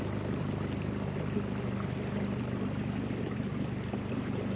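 Leopard 45 sailing catamaran's diesel engines running at low, steady revs as the boat motors slowly, a steady low drone.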